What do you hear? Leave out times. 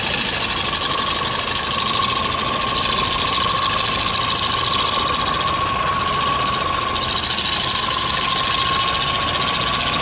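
Boat engine running steadily with a deep hum.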